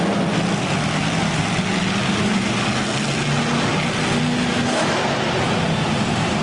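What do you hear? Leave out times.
Monster truck supercharged V8 engines running loud and steady, several trucks at once, with a dense rumble that holds its level throughout.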